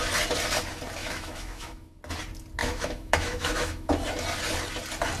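Wooden spatula scraping and rubbing against the pan while stirring a thick tamarind and jaggery chutney, in uneven strokes about once a second with a brief pause near the middle.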